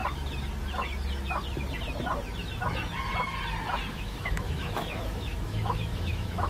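Birds calling outdoors: short calls about once a second, with one longer held call about three seconds in, fainter high chirping throughout, and a low steady rumble beneath.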